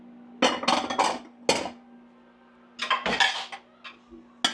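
Glass and ceramic dishes clattering and clinking as they are stacked away into a drawer, in three bursts, over the faint steady hum of a microwave oven running.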